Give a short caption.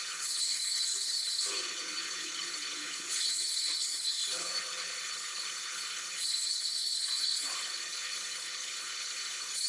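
Jointer running steadily.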